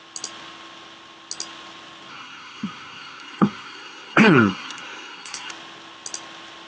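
Computer mouse clicks, in quick press-and-release pairs about four times. A low knock comes a little past three seconds in, and a louder brief sound falling in pitch follows about four seconds in, all over a faint steady hum.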